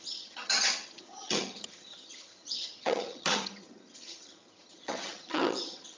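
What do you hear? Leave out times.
Small metal tins and steel kitchen utensils clinking and clanking as they are handled and a tin's lid is opened. There are about six sharp metallic knocks.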